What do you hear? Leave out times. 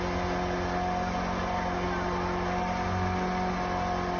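Petrol lawn mower engine running steadily, its pitch creeping slightly higher over time.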